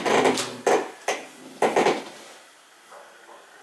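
A handful of sharp knocks and clatters, about five in the first two seconds, then quiet.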